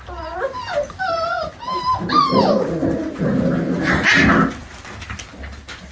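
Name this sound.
puppy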